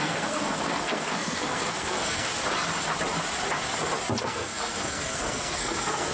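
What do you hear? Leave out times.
Steady hiss of steam in a steam locomotive's cab.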